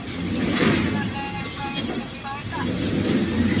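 A tractor-trailer truck's engine running in the background as a low steady rumble, with people talking indistinctly about a second in and a short exclamation at the end.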